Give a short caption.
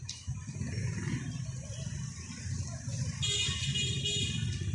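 Street traffic rumbling steadily.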